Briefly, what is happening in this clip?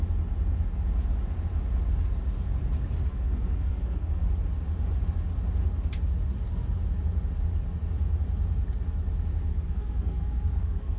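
Twin MerCruiser 7.4-litre V8 inboard engines running at low revs while the boat is manoeuvred at docking speed. They give a steady deep rumble.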